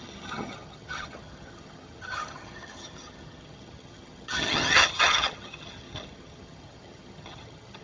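Traxxas E-Revo RC truck with a Mamba brushless motor accelerating hard away from close by, about halfway through: a brief rising motor whine with tyre noise on the road surface. A few short, fainter sounds come before it.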